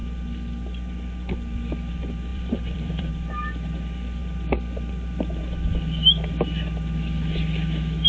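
Bald eagle nest microphone: a steady low hum with scattered small knocks and rustles as the eagles shift on the nest sticks, and two short high chirps in the last few seconds as one eagle rises with wings spread over its mate.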